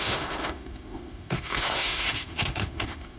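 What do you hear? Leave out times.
Pages of a glossy album photo book being turned by hand.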